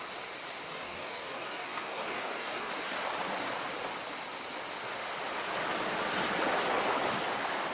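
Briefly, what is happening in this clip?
Sea waves washing in over rocks.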